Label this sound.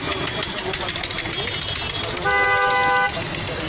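vehicle horn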